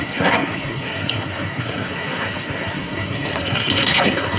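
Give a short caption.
Tap water running into a stainless-steel sink and over a steel pan, with a few sharp knocks of metal dishes being handled, the loudest late on.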